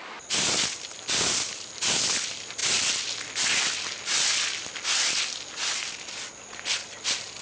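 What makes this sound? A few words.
broom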